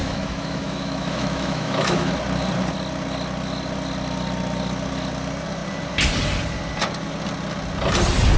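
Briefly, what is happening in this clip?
Small motors of a DIY model tractor and mini excavator running with a steady hum, broken by a few knocks and scrapes.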